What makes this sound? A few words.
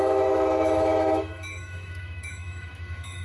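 train horn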